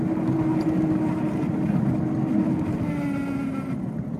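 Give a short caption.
Miniature ride-on locomotive running along the track, heard from on board: a steady drive hum that drifts up and down in pitch over the wheel and rail noise.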